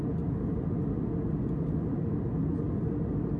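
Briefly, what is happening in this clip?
Steady cabin noise of a jet airliner in cruise: the even, deep drone of the engines and airflow heard inside the cabin by a window seat.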